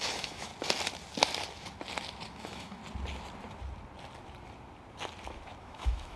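Footsteps walking through dry fallen leaves: an irregular series of rustling steps, the sharpest about a second in.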